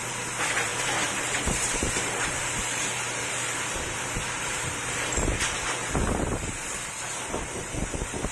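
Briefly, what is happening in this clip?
Hose-type pet grooming dryer blowing steadily while drying a wet cat's coat, the air stream gusting and buffeting irregularly as the nozzle is moved over the fur.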